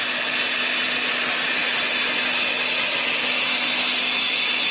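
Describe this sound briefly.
Homemade thickness planer switched on and running steadily: its electric motor driving the cutterhead by belt and the feed rollers by chain, a loud even whir with a steady hum underneath.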